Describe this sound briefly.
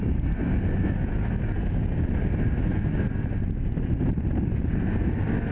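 Can-Am Commander 1000 side-by-side's V-twin engine running steadily under load on a dirt trail, heard from the driver's seat. The engine note shifts up and down a few times as the throttle changes.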